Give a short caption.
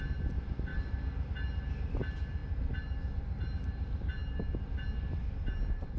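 GE P42DC diesel locomotive running as it slowly pulls a passenger train out of the station, with a deep steady rumble and a bell ringing at an even pace.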